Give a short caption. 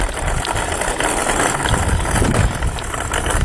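Wind buffeting the microphone, a rough, gusting rumble that rises and falls.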